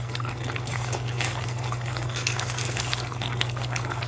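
Thick jackfruit and prawn curry simmering in a pan on the heat: the gravy bubbling with many small scattered pops and crackles over a steady low hum.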